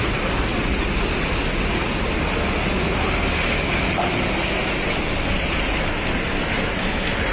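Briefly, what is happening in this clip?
Sumber Alam coach's diesel engine rumbling low as the bus pulls away and passes close by, under a steady hiss.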